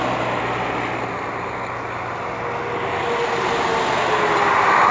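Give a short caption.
A passing vehicle.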